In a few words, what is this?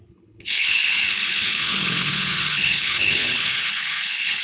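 rotary tool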